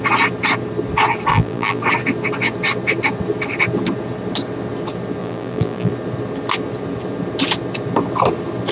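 Handwriting on a paper sticky note: a run of short, faint scratching pen strokes, followed near the end by a few louder taps and paper rustles.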